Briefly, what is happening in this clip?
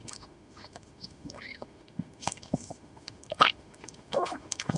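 Irregular wet clicks and smacks of a mother chihuahua licking and chewing at her newborn puppy.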